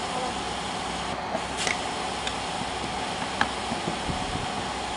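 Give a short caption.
Pneumatic cable flag-labeling machine working over a steady hiss.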